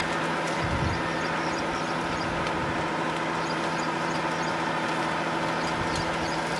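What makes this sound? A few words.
motor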